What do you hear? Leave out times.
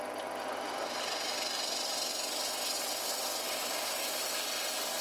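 Wood lathe running, with a hand-held turning tool cutting into the face of a spinning wooden disc: a steady rasping hiss of shavings over the motor's hum.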